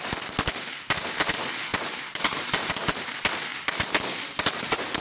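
A 16,000-count firecracker roll going off in a continuous, irregular string of sharp bangs, several a second, over a constant crackle.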